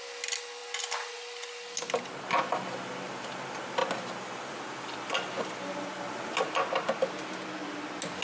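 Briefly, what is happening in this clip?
Scattered clicks and knocks of metal parts and hand tools being handled in a car's engine bay while the battery tray and its bolts are fitted.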